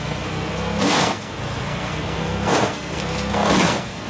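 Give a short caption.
Vermeer BC1500 brush chipper's engine running steadily at full throttle.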